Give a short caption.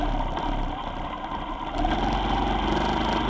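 A vehicle engine running while driving on the road, its pitch slowly rising and falling with the throttle.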